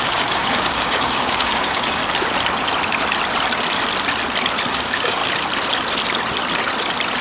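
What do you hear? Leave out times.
Small brook babbling over a rock slab: a steady wash of running water with fine trickling and bubbling.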